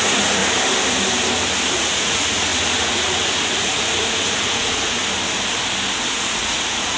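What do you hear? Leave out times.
Steady hiss of rain falling on a city street, mixed with the tyre hiss of traffic on the wet road.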